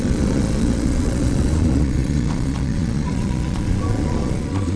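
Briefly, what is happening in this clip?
Honda CBR600F's inline-four engine at track speed, heard onboard.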